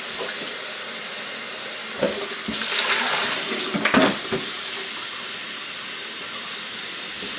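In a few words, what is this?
faucet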